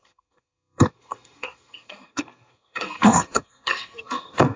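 Spatula tapping and scraping against a skillet as fried rice is stirred. A few scattered clicks come first, and the scraping gets busier over the last two seconds with one sharp knock near the end.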